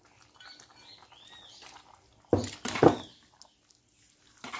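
Metal ladle stirring greens into an aluminium pot of dhal and rice, scraping loudly twice about two and a half seconds in and once more near the end, with faint bird chirps in the background.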